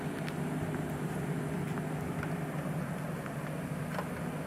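Steady low background hum, with a few faint light clicks as the metal cowl gill and its hardware are handled and fitted against the cowl ring.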